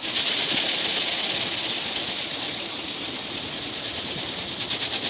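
Wet sanding by hand: P400 wet-and-dry paper on a sanding block rubbed back and forth over a wet car bonnet coated with dried fine body filler, a steady high-pitched rubbing that starts just after the beginning and stops right at the end.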